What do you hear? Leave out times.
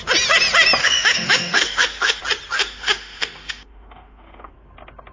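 Laughter.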